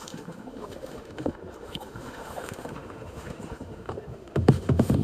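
Kayak paddling on lake water: the paddle blades dip and splash faintly over a steady wash of water and wind. A louder rumbling burst with a few short splashes comes near the end.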